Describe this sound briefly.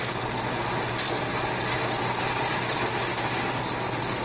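Water spraying and splashing onto an avionics display screen, a steady hiss.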